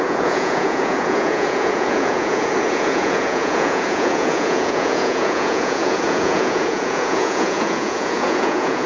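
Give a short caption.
New York City subway train running along the platform, its wheels on the rails making a loud, steady noise with a faint clickety-clack.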